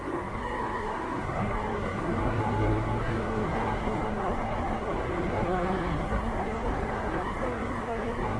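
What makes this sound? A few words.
vehicle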